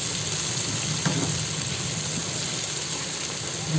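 Oil sizzling steadily in a frying pan as garlic and ginger paste and spice powders fry in it, a continuous bubbling hiss.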